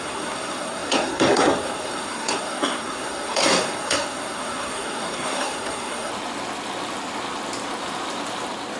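Tomatoes and green peppers sizzling in a frying pan over raised heat, a steady hiss. A few clicks and knocks of a silicone spatula against the pan and bowl in the first half, the loudest about three and a half seconds in as the spatula is set down.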